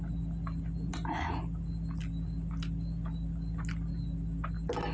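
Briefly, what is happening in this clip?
Close-up eating sounds: scattered wet clicks and smacks of chewing and of rice being mixed and scooped by hand on a plate.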